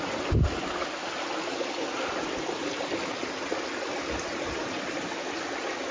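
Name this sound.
stream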